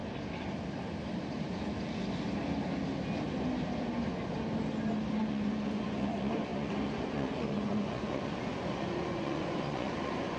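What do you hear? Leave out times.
SNCB class 80 diesel shunting locomotive running slowly past at close range.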